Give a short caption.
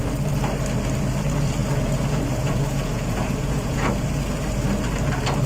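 Ordinary steady rain falling: a soft, even hiss with scattered single drops tapping now and then.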